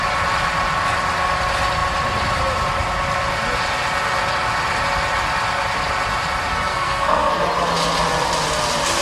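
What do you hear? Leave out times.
Concrete mixer truck's diesel engine running steadily.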